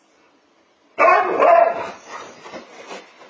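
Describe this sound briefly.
Siberian huskies barking and yipping as they play.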